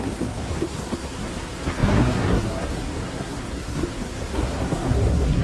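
Thunderstorm: steady rain with a sharp clap of thunder about one and a half seconds in, then a low thunder rumble swelling near the end.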